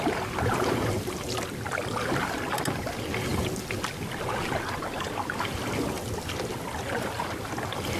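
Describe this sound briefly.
Paddle strokes in river water: uneven splashing and dripping, with a few sharp knocks.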